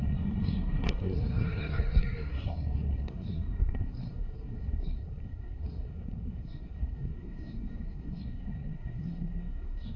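A kitten meowing: one long, high call about one and a half seconds in that drops in pitch at its end. A faint short chirp repeats about twice a second over a steady low rumble.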